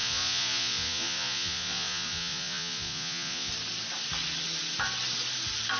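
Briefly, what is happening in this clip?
Catfish pieces deep-frying in hot oil in a wok: a steady, loud sizzle, with now and then a short scrape or tap of a metal spatula against the pan as the fish is turned.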